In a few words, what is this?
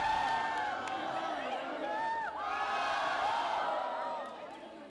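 crowd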